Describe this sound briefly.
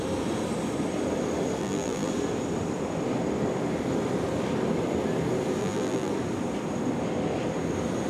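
Jungfraubahn electric rack-railway trains running past.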